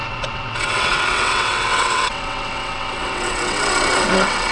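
Wood lathe running with a steady motor hum while a hand-held turning tool scrapes the edge of a spinning Lexan polycarbonate gear blank. The cutting noise grows louder about a second in.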